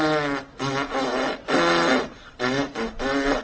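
King Julien's attempt at whistling, voiced as a man's tooting mouth-made notes instead of a real whistle: a string of short notes, about eight of them, wavering up and down in pitch like a tune.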